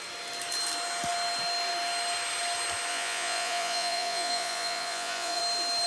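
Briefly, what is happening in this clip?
Bissell cordless stick vacuum running at a steady pitch with a constant whine as it is pushed over a hard wood floor, picking up debris. A few brief clicks and knocks come through over the motor.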